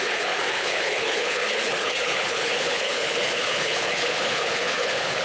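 O-gauge three-rail model trains running on the layout: a steady rolling noise of wheels and motors on the track as a model steam locomotive and its freight cars pass.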